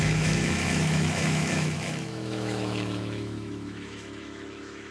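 Performance powerboat's engines running at high speed, the pitch sliding down about two seconds in as the sound fades away.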